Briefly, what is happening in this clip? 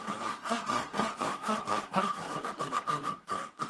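Hand saw cutting into a hardwood block with rapid back-and-forth strokes in several runs, broken by brief pauses. The cuts are the kerfs for the knuckles of a replacement wooden hinge.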